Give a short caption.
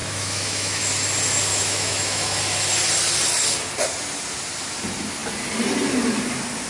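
STROMAB CT600 automatic angle crosscut saw working through its cycle.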